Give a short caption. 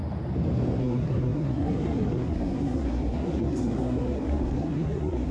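Tram departing from an underground station.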